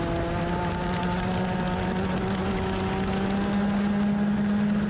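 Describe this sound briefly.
125cc two-stroke TaG kart engine at racing speed, its revs climbing steadily along the straights.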